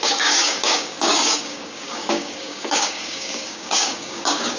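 Spatula stirring a thick semolina mixture in a kadhai, scraping and tapping against the pan in a string of short, sharp strokes, irregularly about every half second to a second.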